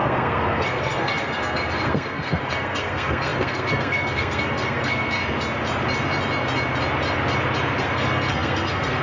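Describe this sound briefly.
Southern Pacific diesel freight locomotives working upgrade, a steady heavy engine rumble as the train approaches.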